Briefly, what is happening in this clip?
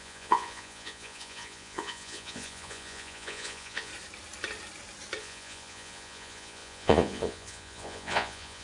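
Cooked duck meat being turned with a wooden spatula in masala frying in an aluminium pot: a low sizzle under scattered scrapes and clinks.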